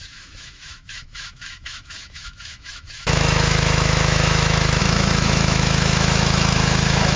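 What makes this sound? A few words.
scrub brush, pressure washer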